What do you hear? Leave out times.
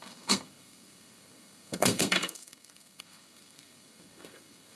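A small plug-in mains power supply blowing up when switched on.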